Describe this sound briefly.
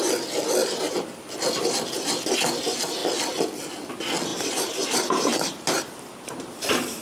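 A metal ladle stirring and scraping maida flour into hot water in a metal kadai: an irregular rough rasping as the flour clumps into dough.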